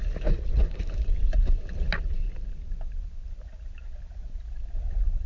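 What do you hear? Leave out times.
Muffled underwater water noise around a snorkeler's camera.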